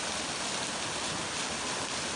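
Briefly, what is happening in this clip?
Small waterfall cascading over rocks.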